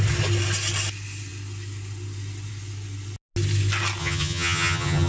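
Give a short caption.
Water gushing and splashing through a pond filter over a steady low electric hum.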